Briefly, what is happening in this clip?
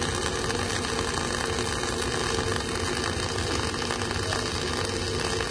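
Flux-cored arc welding with self-shielded E71T-8 (NR-232) wire: a steady, even crackle of the arc that runs without a break.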